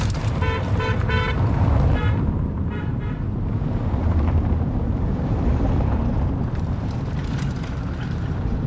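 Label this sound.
car horn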